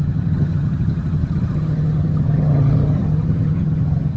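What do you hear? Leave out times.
Yamaha MT-07 parallel-twin with a Black Widow aftermarket exhaust, ridden on the road and heard from on board.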